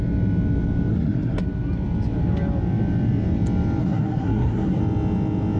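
Airliner cabin noise during the climb after takeoff: a steady, loud rumble of jet engines and rushing air, with a few steady whining tones above it.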